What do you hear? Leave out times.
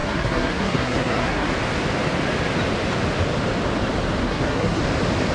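Steady rushing noise of ocean surf and wind on the microphone, slowly growing louder.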